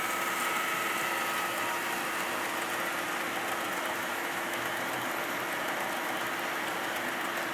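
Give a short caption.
HO scale model locomotives running on track.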